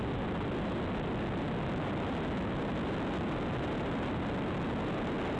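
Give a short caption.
Multiplex FunCub RC plane's electric motor and propeller in flight, picked up by the plane's onboard camera as a loud, steady rushing drone without a clear pitch.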